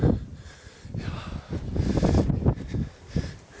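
Irregular rustling and soft knocks of a person moving about and stepping up metal boarding stairs, with light wind on the microphone.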